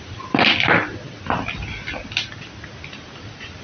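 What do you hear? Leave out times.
Hands crushing slabs of black-dyed gym chalk covered in cornstarch powder.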